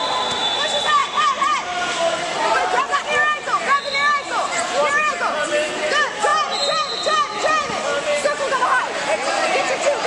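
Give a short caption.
Busy wrestling-tournament gym.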